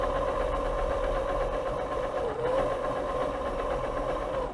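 Motor-driven disc carousel of a 400-disc CD/DVD changer turning a full circle to reach the selected disc: a faint, steady mechanical whir with a light hum that stops abruptly about four and a half seconds in.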